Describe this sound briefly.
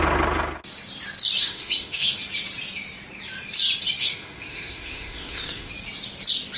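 Birds chirping over a steady high-pitched ambience.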